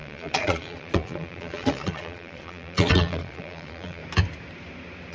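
Handling noise from diesel heater parts and wiring plugs: about half a dozen sharp clicks and knocks, the loudest cluster a little past two and a half seconds in, over a steady low hum.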